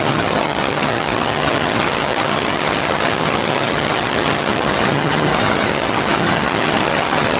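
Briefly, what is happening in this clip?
Steady wind rushing across the camera microphone.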